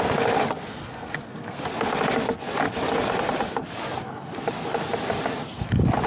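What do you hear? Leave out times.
Sewer inspection camera and its push cable scraping and rasping in repeated uneven bursts as they are fed along a drain pipe.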